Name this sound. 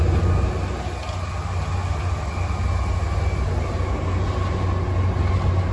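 bus engine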